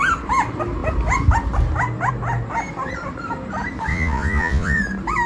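Rottweiler puppies whimpering and squeaking: a string of short, high whines, several a second and often overlapping.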